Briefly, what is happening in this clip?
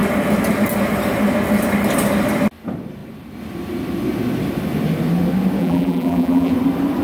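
CNC vertical lathe turning a large steel disc: a steady machining drone with a strong low hum and scattered light ticks.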